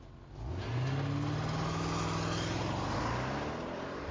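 2013 Audi S8's twin-turbo V8 under hard acceleration. The engine note comes in about a second in, climbs in pitch, then holds and slowly fades as the car pulls away.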